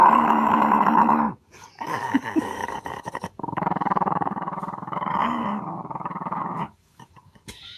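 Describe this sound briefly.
A small dog growling in long, unbroken spells.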